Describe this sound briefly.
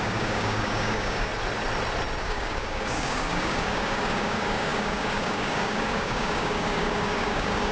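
John Deere combine harvester engine running with the bay open.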